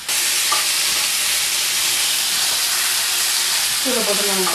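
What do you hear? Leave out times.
Shrimp, onion and curry leaves frying in oil, stirred with a wooden spatula: a light sizzle with scattered clicks of the spatula against the pan.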